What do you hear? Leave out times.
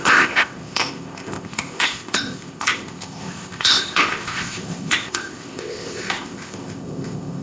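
Hand tools clinking on an old generator engine's metal: a spanner and pliers tapping and clicking against a bolt and the crankcase, about a dozen sharp irregular clinks.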